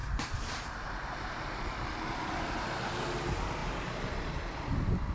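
A car driving past on a snow-covered road, its tyre noise swelling to a peak about halfway through and then fading away.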